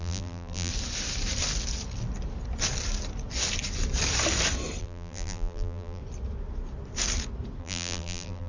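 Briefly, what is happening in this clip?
Thin plastic bag crinkling and rustling in many short irregular crackles as ripe figs are cut on it with a pocket knife, over a steady low rumble.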